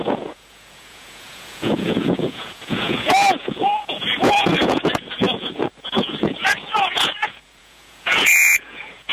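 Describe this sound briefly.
Indistinct voices and wind noise picked up by a rugby referee's body microphone.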